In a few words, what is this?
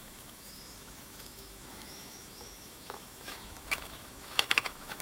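plastic parts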